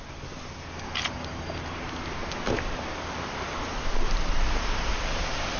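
Low rumble of passing road traffic, swelling to its loudest about three and a half seconds in, with two short sharp clicks earlier on.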